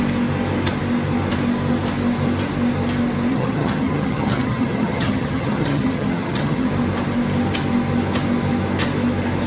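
Light, sharp ticks about every half second to second over a steady low hum.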